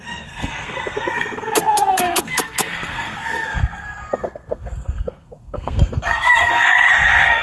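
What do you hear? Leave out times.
Gamefowl roosters crowing, two crows in turn, each ending in a falling tail.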